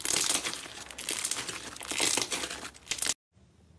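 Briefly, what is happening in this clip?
Hands squeezing and kneading a grainy orange slime, making crinkling, crackling squelches in repeated bursts.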